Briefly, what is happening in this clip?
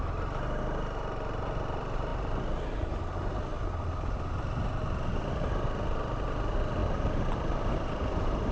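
Motorcycle engine running while under way, with steady wind and road noise.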